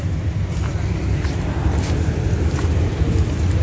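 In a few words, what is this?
car engine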